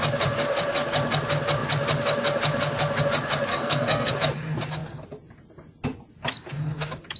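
Brother electric sewing machine stitching a seam through cotton fabric: a rapid, even needle clatter over a steady motor hum. It stops abruptly about four and a half seconds in, followed by a few light clicks and knocks.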